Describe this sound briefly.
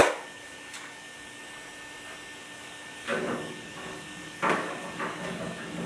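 Irregular sharp metal knocks and clanks with short scraping, hand tools working on pipe fittings while a gas line is connected, over a faint steady hum.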